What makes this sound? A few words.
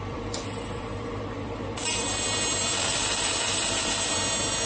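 TIG welding arc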